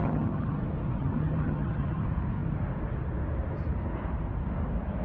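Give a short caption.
McDonnell Douglas MD-83's two rear-mounted Pratt & Whitney JT8D turbofans at takeoff power through the takeoff roll, lift-off and climb-out.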